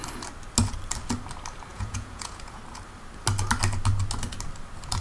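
Typing on a computer keyboard: a run of quick key clicks, with a short lull near the middle before the typing picks up again.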